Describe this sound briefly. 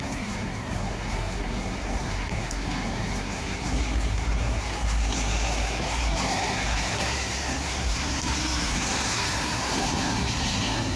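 Steady rain falling, with many small drop ticks.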